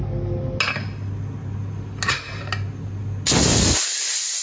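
Two sharp metallic clinks from the aluminium pressure cooker's lid and weight valve. About three and a half seconds in, a loud steady hiss of steam starts venting from the cooker's whistle valve.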